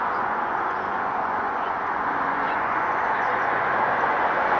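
Steady hum of distant road traffic, with a few faint bird chirps over it.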